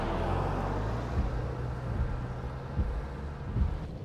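Car driving along a road: a steady low engine hum under road and tyre noise, with a few low thumps. The hiss drops away about four seconds in.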